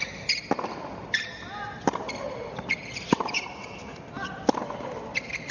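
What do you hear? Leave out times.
Tennis ball struck back and forth by rackets in a long baseline rally on a hard court, each hit a sharp pop with the bounces in between.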